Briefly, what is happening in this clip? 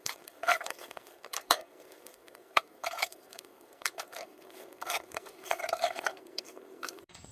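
Glowing wood embers being dropped and pushed onto an aluminium plate used as a pot lid, giving irregular clinks and taps on the metal. The coals are being piled on the lid for dum cooking, with heat from above as well as below.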